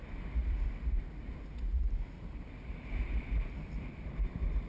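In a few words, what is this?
wind noise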